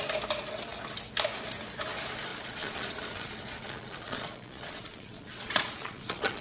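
Candy-coated chocolates and snack-mix pieces poured from a bag into a glass jar, clicking and rattling against the glass in scattered bits.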